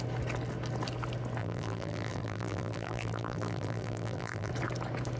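A pot of thick mung bean stew with hot water just added, being stirred with a wooden spoon: wet bubbling and squelching with scattered small clicks, over a steady low hum.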